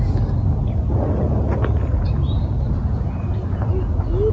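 Wild birds chirping faintly in woodland, a few short scattered chirps, over a steady low rumble. Two short low rising calls come about four seconds in.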